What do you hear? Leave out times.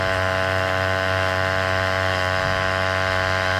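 Portable tyre-inflator air compressor running, pumping air into a car tyre through its hose with a steady, even drone.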